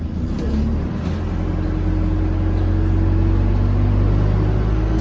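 Diesel engine of a London double-decker bus (Metroline DEL class), heard from inside the passenger deck. It runs with a steady low hum that grows louder from about one and a half seconds in as it revs up.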